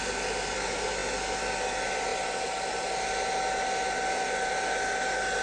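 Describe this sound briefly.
Hand-held hair dryer blowing steadily with a motor whine, its loudness rising and falling as it is moved over a freshly printed sheet of tracing paper to dry the ink. Two short knocks.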